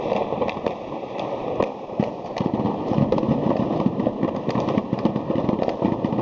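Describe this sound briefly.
A city-wide barrage of fireworks: a dense, continuous crackle of firecrackers and distant bangs.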